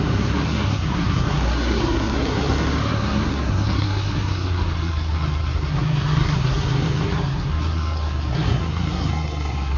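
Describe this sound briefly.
Ducati Monster's V-twin engine under way, pulling up in revs and dropping back again and again as the rider accelerates and shifts through the gears, with wind noise on the microphone.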